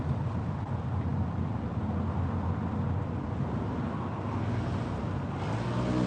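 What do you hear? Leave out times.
Road traffic noise.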